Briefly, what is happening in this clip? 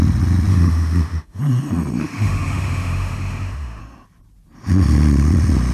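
A person snoring: long, low rattling snores, one breath after another.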